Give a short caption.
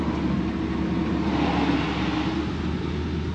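Ford Ranger pickup's engine running, heard from inside the cab while driving, its note rising and falling. A few light clicks come late on.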